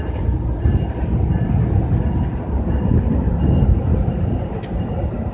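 Double-deck commuter passenger train rolling past on the track beside the platform: a steady low rumble of wheels on rails as the coaches go by, easing a little near the end as the train moves away.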